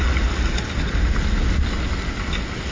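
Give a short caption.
Wind buffeting a ski-worn camera's microphone as a low rumble.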